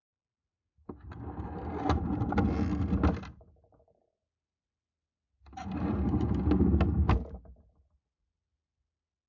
Sound effects > Other
Pulling open desk drawer and closing it
clank, desk, drawer, pull, push